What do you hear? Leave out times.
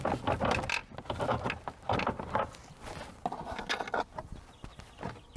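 Hard plastic interior trim panels in a Ford C-Max's cargo area being worked loose by hand from their clips: irregular clicks, knocks and rattles of plastic.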